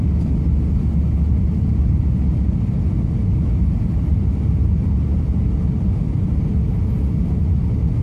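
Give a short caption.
Steady low rumble of an airliner's jet engines and airflow heard inside the cabin during descent on approach.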